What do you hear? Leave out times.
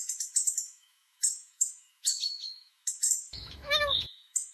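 European goldfinch chirping: short, high chirps and twitters in quick runs.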